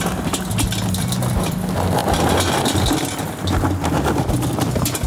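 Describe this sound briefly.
Charcoal heat beads poured from a paper bag, clattering as they tumble into a bullet smoker's steel charcoal ring. A steady low hum runs underneath.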